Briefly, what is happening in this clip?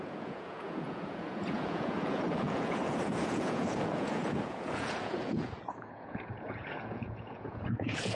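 Fishing kayak being paddled through a rocky river riffle: rushing, splashing water and paddle strokes, with scattered knocks and wind on the microphone.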